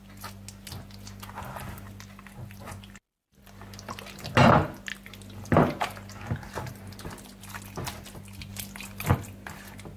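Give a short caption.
Wet squishing and smacking of hands massaging a thick yogurt-and-spice marinade into a raw mutton leg, in short irregular strokes over a steady low hum.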